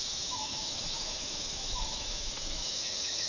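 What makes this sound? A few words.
insects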